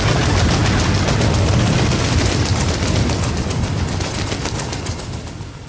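Fireworks crackling and popping in a dense rapid patter, fading away gradually and then cutting off abruptly near the end.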